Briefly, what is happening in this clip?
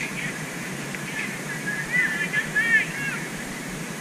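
Geese honking at a distance.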